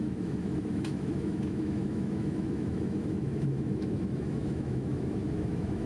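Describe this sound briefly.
Steady cabin noise of a Boeing 787-9 airliner with its engines running, a low rumble.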